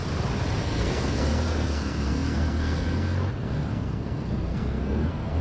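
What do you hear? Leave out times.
Small single-cylinder dual-sport dirt bike engine running on and off the throttle, its pitch rising and falling, under heavy rushing noise from riding over a gravel riverbed.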